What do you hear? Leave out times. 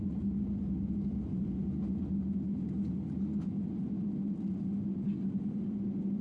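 Steady cabin noise of a Boeing 777 taxiing, heard from inside the cabin: an even engine and airflow drone with a strong constant low hum.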